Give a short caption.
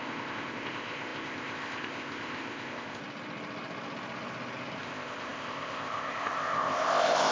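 Mack MS300T cab-over dump truck's diesel engine idling steadily while the raised dump body is lowered.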